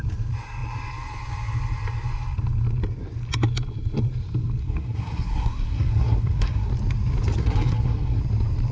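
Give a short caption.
Mountain bike riding over a dirt trail, heard from a camera on the bike or rider: a heavy, steady rumble of wind and tyre noise on the microphone. Scattered knocks and rattles come from the bike over roots and bumps, and a higher buzz comes and goes.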